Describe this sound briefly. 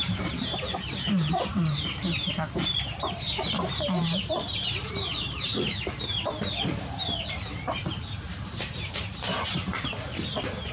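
Chickens clucking and chirping: many short, high calls.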